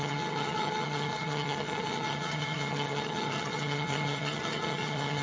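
Electric can opener running steadily, its motor humming as it turns a tall can and cuts around the lid, with faint regular ticks from the cutting wheel working along the rim.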